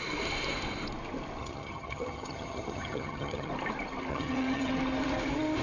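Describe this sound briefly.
Underwater sound of a scuba diver breathing through the regulator: a steady bubbling and trickling of exhaled air.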